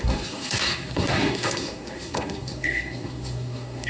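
Microwave oven being set: two knocks about a second in as the door is handled and shut, then two short keypad beeps, one near three seconds and one just after four, over a low hum.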